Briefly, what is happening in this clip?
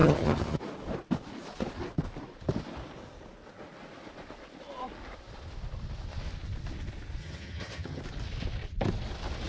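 Snowboard sliding over packed snow.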